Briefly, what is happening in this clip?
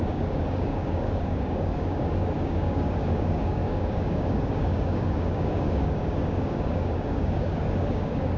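Guided bus running at speed along the O-Bahn busway's concrete guide track, heard from inside the cabin at the front: a steady low rumble.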